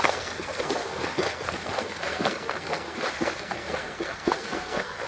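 A woman's feet and a Greater Swiss Mountain Dog's paws splashing at a run through shallow river water: a quick, irregular run of splashes.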